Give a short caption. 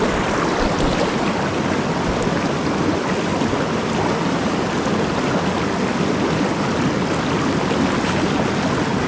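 Small mountain stream rushing steadily over rocks and through riffles.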